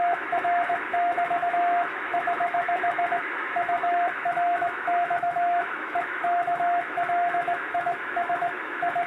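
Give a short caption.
Hand-keyed Morse code in English letters, sent as five-letter code groups: a single steady beep keyed on and off in dots and dashes from the radio, over a constant hiss of radio noise.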